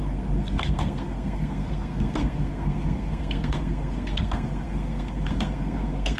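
Computer keyboard keystrokes: slow, irregular single key presses, about ten in all, typing a short name over a steady low hum.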